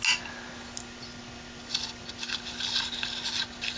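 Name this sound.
hand tool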